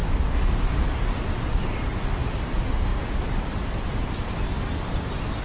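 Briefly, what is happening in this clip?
Wind over a field of grain.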